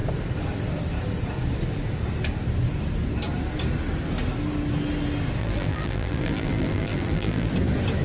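Street-food stall ambience: a steady low rumble with scattered sharp ticks and crackles while a stuffed martabak fries in oil on a large flat iron griddle.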